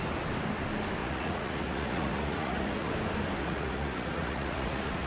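Steady city road traffic: cars passing close by on the street, a continuous rumble and tyre hiss.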